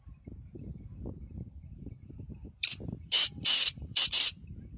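Black francolin calling: a run of about five short, harsh notes within about a second and a half, starting a little under three seconds in, over a constant low rumble.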